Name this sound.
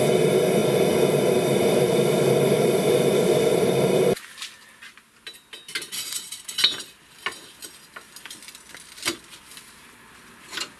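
metal clinks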